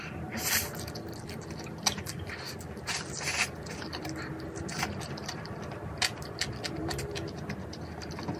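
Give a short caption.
A person eating: chewing with scattered light clicks and taps of utensils against dishes.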